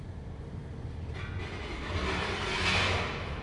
Cleaning the gallery before the opening of the exhibition.
Ústí nad Labem-město, Czech Republic, 12 September 2012